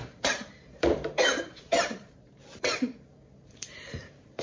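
A woman's coughing fit: a run of about eight sharp, hacking coughs in quick succession, with a short pause in the middle.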